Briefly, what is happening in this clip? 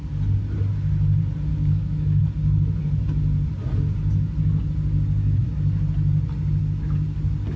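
Steady low mechanical hum, even in level throughout, with a few faint light ticks over it.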